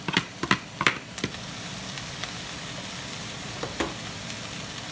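Ground pork and shredded carrots frying in a skillet with cabbage, a steady sizzle as the filling is stirred. A few sharp clacks of utensils against the bowl and pan come in the first second and a half, and one more knock comes about four seconds in.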